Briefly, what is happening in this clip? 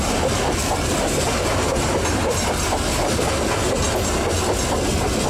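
Wagons of a long Babaranjang coal train rolling past, a steady, unbroken noise of steel wheels running on the rails.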